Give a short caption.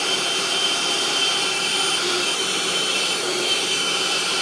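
Metal-cutting bandsaw running steadily as its blade cuts down through 5-inch stainless steel flat bar clamped upright in the vise, with a thin high tone over the running noise. The bar is cut on edge because it is too wide to fit the vise lying flat.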